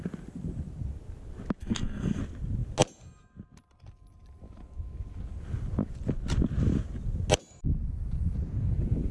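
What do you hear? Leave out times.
A pistol fired a shot at a time at steel targets, about a dozen shots at uneven intervals, each crack answered by the ring of struck steel. Wind rumbles on the microphone between the shots.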